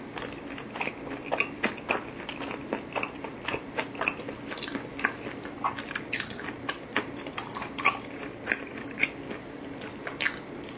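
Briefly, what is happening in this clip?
A person chewing and biting pizza close to the microphone: soft crunches and wet mouth clicks, irregular and continuous.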